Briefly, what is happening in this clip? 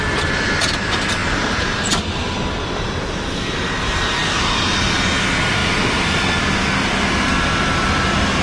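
Boeing 737-800's CFM56 jet engines running loudly on arrival at the stand.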